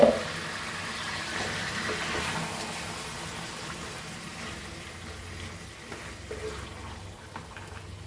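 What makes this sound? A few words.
frying food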